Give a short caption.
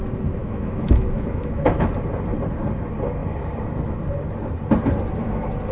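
Running sound inside a JR Hokkaido 721 series 4000-subseries electric train car (Toshiba GTO inverter): a steady rumble of wheels on rail with irregular clunks over the track.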